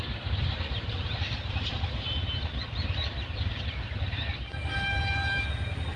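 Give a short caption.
A passenger express train rolls away along the track with a steady rumble.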